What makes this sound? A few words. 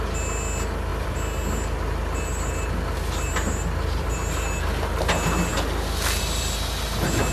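truck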